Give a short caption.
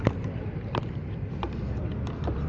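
Scattered light clicks and clinks of small steel cups and utensils being handled on a steel counter, over steady background noise.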